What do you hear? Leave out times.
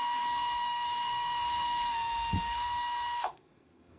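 Handheld electric power tool motor spinning up with a quick rising whine.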